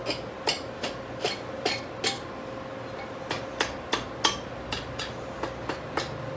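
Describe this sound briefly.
A mallet tapping the top of a VW Beetle engine's cylinder barrel to seat it on the case.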